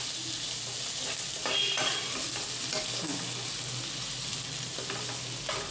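Masala okra sizzling in a nonstick pan as a spatula stirs it, with several scrapes and taps of the spatula against the pan.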